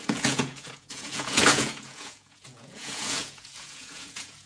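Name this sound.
cardboard box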